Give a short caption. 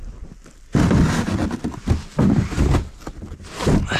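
Loaded sled sliding fast down a snowy slope with a rider aboard: a steady hiss and scrape of snow under the sled, with snow spraying and wind buffeting the microphone. A few knocks and scrapes come first.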